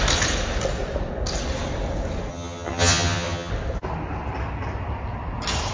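Four short swishing, scuffing noises from a rapier-and-dagger sparring bout: the fencers' feet and blades moving over a dirt floor.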